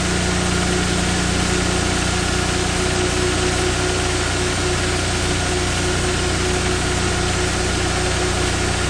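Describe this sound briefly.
Steady hum and hiss with no events, unchanging throughout. The film itself carries no sound of its own.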